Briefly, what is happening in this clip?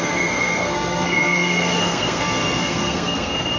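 A Kaohsiung MRT metro train pulls away from the platform, its running noise steady under a low hum.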